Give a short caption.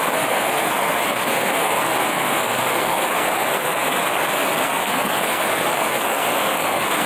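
Swollen, muddy mountain stream running high after a flood, rushing over rocks and gravel in a steady, loud wash of water.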